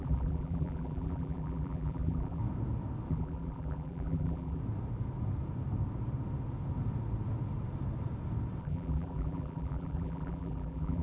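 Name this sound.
car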